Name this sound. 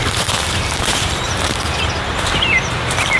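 footsteps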